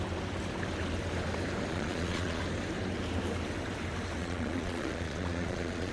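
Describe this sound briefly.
Small sea waves washing and lapping over shore rocks: a steady, even wash of water with no single large breaker standing out. A steady low hum lies underneath.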